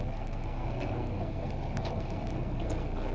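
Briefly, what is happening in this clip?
Loud, steady low drone of a game-fishing boat's engine running, with a few faint knocks.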